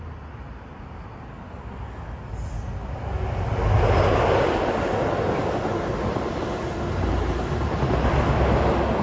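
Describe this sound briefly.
Outdoor vehicle noise.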